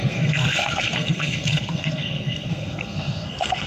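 Water sloshing and trickling as hands grope through mud and shallow water while fishing by hand, with brief crackly splashes about half a second in and again near the end, over a low steady hum.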